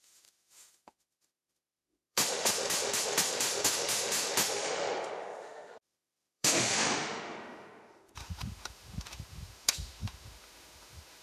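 A rapid string of about ten gunshots from a long gun in a little over two seconds, with echo ringing between them. After a cut comes one loud blast whose echo fades over almost two seconds, and later a single sharp shot.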